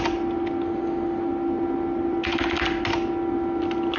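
Typing on a computer keyboard: a few key clicks at the start, then short runs of clicks about two and a half seconds in and again near the end, as 'root' and a password are entered at a Minix login prompt. A steady hum runs underneath.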